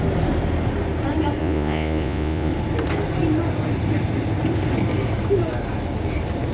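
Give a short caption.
Mercedes-Benz Citaro C2 Euro 6 city bus idling at a stop.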